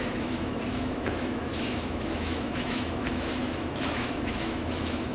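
Hands kneading pizza dough on a floured countertop: soft, rhythmic pressing and rubbing strokes, about three a second.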